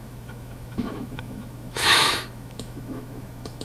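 Near-quiet room with a few faint small clicks and one short breathy rush of air about two seconds in, a person exhaling close to the microphone.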